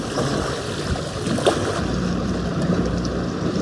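Lake water lapping with wind. About halfway through, the background changes to a steadier sound with a faint low hum.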